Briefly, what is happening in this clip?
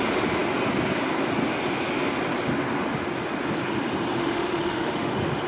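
An Airbus A380's four Engine Alliance GP7200 turbofans running as the airliner rolls slowly on the ground, a steady, even jet engine noise.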